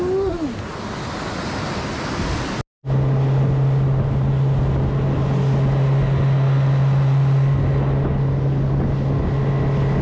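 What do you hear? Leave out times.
Wind buffeting the microphone over the rush of surf.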